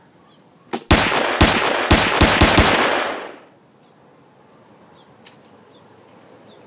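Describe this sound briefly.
Gunshots dubbed in for a film.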